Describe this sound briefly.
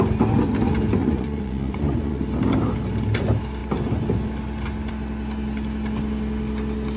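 Rear-loader garbage truck's diesel engine held at raised revs with a steady hum while the hydraulic packer runs.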